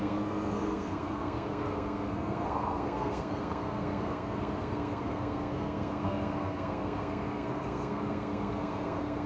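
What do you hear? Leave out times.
Inside an MTR M-Train metro car running through the tunnel: a steady rumble of wheels on rail, with a steady hum of several tones over it.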